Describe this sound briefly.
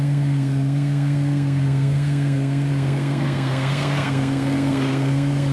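Mud trucks' engines revving hard as they plow through a mud pit.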